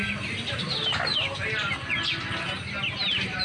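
Backyard chickens clucking and chirping, with a run of short, high-pitched chirps that fall in pitch, repeated several times.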